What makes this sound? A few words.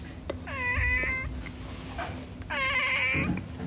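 cat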